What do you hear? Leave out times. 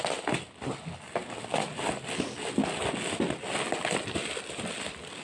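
Metallic foil gift wrap crinkling and crackling as it is handled and pulled open by hand, in many short irregular crackles.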